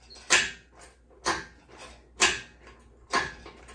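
Hydraulic engine hoist being hand-pumped to lift an engine: a short, sharp noise on each stroke of the pump handle, about one a second, four in all.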